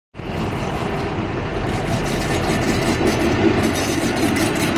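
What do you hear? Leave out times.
Hi-rail truck running along the railway track close by.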